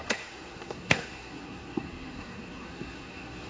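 A few sharp clicks and light knocks from the open driver's door and cabin trim as someone climbs out of the minivan, the loudest about a second in. A faint steady hum runs underneath from just over half a second in.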